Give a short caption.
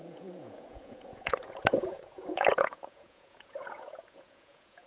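Water heard from a camera held underwater: muffled sloshing and gurgling that swells in a few bouts, with a couple of sharp knocks in the first bout and scattered small clicks, over a faint steady hum.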